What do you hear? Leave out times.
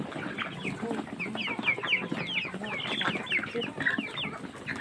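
A flock of chickens clucking and calling, many short sharp calls overlapping all the way through.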